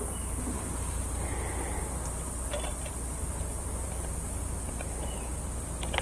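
Steady high-pitched background hiss with a low hum under it, and a few faint clicks about two and a half seconds in and near the end as pliers and a wire push rod are handled at the wing.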